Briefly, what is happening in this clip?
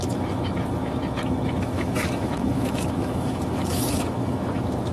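Close-up chewing of a breakfast burrito: soft mouth sounds with many small wet clicks, and a few brief noisier moments, over a steady low hum.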